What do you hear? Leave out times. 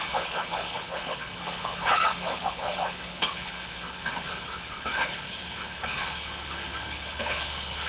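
A spatula stirring and scraping chopped mushrooms around a small steel pan over a wood fire, with irregular clicks and scrapes against the metal over a low frying sizzle.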